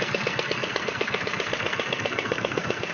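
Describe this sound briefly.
Small fishing boat's engine running steadily with a fast, even rhythm.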